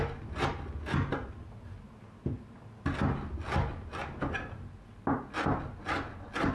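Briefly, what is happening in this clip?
Kitchen knife finely chopping fresh parsley and dill on a wooden cutting board.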